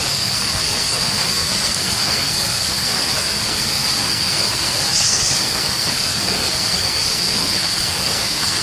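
Steady high-pitched drone of forest insects, with a brief higher-pitched sound about five seconds in.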